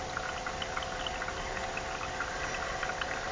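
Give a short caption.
Water bubbling and trickling in a small aquarium, with many small irregular pops over a steady hum.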